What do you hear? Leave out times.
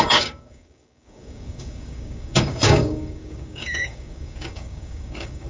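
Microwave oven being shut and set.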